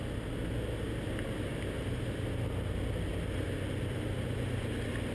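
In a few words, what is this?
ambient rumble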